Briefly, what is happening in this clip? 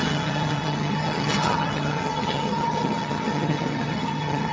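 Ride noise from inside a moving open-sided rickshaw on a wet road, with passing traffic and a thin steady whine throughout.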